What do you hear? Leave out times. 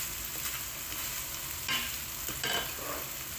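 Corned beef, onion and diced potato frying with a steady sizzle in a nonstick pan, stirred with a plastic spatula that scrapes and taps against the pan now and then.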